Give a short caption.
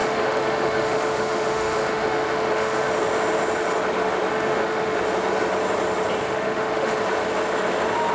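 A metal lathe running with a hand file held against the threads of the spinning shaft, filing the freshly cut thread: a steady, even scraping over the lathe's constant hum.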